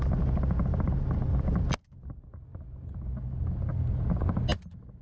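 Vehicle driving on a dirt road: steady engine and road rumble with wind noise and a rapid run of clicks. The sound cuts out abruptly about one and a half seconds in, builds back up, and drops sharply again near the end.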